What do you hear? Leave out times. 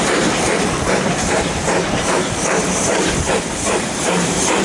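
BR Standard Class 2 steam locomotive working a train under steam, heard from a carriage window behind it: a quick, even rhythm of exhaust beats over a steady hiss of steam.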